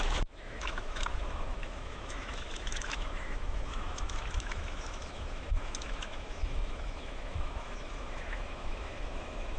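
Wind rumbling on the microphone over small water sounds lapping against shoreline rocks, with scattered faint clicks.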